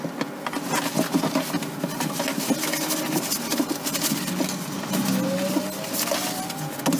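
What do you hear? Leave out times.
Stretchy fabric rustling and scuffing, with scattered small clicks, as a HEALTOP knee support sleeve is pulled up the leg over trousers.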